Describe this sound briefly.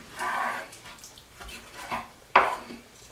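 Kitchen knife cutting through pork spare ribs on a wooden cutting board: repeated scraping and sawing against the meat and board.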